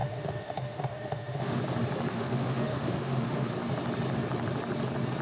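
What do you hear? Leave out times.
A couple of clicks.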